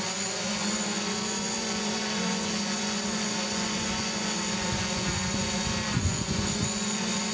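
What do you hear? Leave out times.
DJI Mavic Pro quadcopter's four propellers whining steadily at close range, the pitch wavering.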